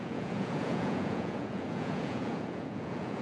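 Subway train running: a loud, steady rushing noise with no distinct clanks or tones.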